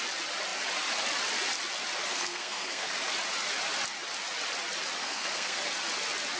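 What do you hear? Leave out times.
Heavy rain falling steadily, a dense hiss of drops pattering onto stone paving and puddles.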